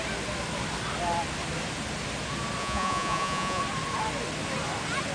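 Many tall water jets of the Unisphere fountain spraying and falling back into the pool: a steady rushing hiss of water, with faint voices behind it.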